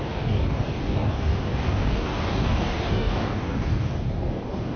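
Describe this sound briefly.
Ocean surf breaking and washing up a sand beach close by, with wind buffeting the microphone.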